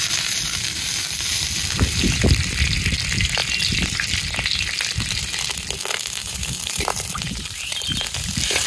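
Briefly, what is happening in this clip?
Butter and raw chicken pieces sizzling in a hot black steel wok over a wood fire: a steady frying hiss with scattered pops and clicks.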